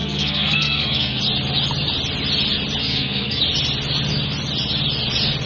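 Outdoor ambience: a steady hiss over a low hum, with a few faint short bird calls.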